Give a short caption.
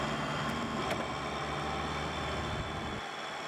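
Diesel tractor engines working under load as one tractor tows another stuck tractor out of deep mud. The engine note keeps rising and falling.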